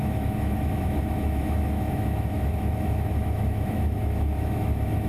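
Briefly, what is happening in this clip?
Aeroprakt ultralight's piston engine and propeller droning steadily at cruise power, heard from inside the cockpit.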